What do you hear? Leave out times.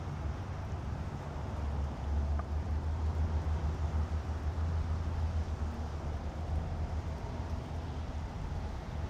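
Rain falling on a lake, a steady hiss.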